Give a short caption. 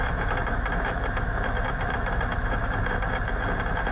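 Lil Buzzard ultralight airplane's engine idling on the ground.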